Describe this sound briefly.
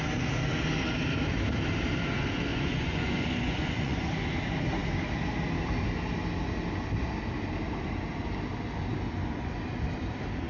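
Thameslink Class 700 electric train pulling out of the platform.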